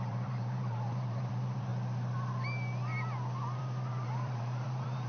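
Towing motorboat's engine running steadily under load, a constant low drone over the rush of its wake. Faint high wavering calls come over it around the middle.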